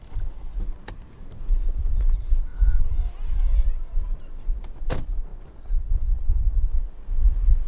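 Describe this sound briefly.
Strong gusty wind buffeting the microphone, a deep rumble that rises and falls with each gust, up to about 40 mph.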